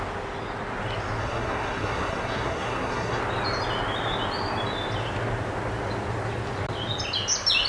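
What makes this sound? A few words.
bird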